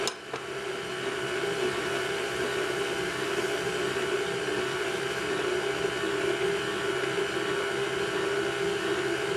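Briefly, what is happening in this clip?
KitchenAid tilt-head stand mixer running steadily, its motor hum constant as the attachment churns flour into a stiff dough in a stainless steel bowl.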